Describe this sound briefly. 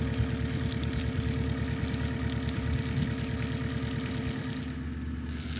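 Farm machine's engine idling steadily.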